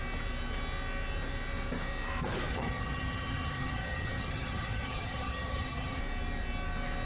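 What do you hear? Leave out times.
Haas VF-4SS vertical machining center running: a steady hum with several fixed whining tones. A few sharp knocks cut through it.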